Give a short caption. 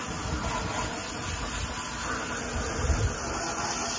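Garden hose pistol-grip spray nozzle hissing as it jets water onto a wooden fence, the spray spattering on the boards while cleaner is rinsed off. The spray cuts out briefly a few times.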